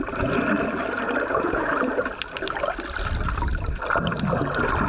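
Muffled underwater bubbling and gurgling as a snorkeler dives down, heard with the microphone below the surface.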